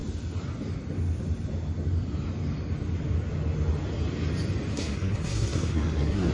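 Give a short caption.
Double-stack container freight train rolling past at close range: a steady heavy rumble of wheels on rail, with thin high-pitched wheel squeals at times.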